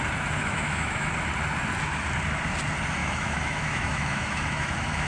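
Kubota tracked combine harvester running steadily as it cuts and threshes a standing corn crop: an even engine hum under a constant hiss, with no change in pace.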